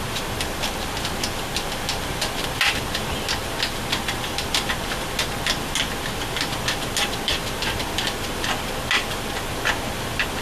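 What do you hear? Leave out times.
Screwdriver tightening the takedown screw that holds a Ruger 10/22's action in its stock: faint, irregular small clicks and ticks of the blade and screw as it is turned, with a few sharper clicks scattered among them.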